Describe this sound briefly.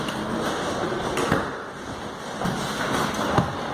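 A room shaking in a strong earthquake: a steady rushing rumble with irregular knocks and rattles from the building and loose objects, a few sharp ones standing out.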